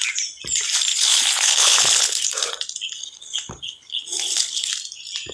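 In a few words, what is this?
footsteps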